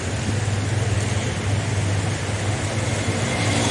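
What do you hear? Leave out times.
Traffic in rain: a steady low engine hum and the hiss of tyres and rain on a wet road.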